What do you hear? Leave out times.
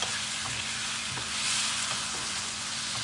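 Shrimp, broccoli and carrots sizzling in a nonstick wok, stirred with a wooden spatula that scrapes and taps against the pan, after sauce has been poured in. A steady low hum runs underneath.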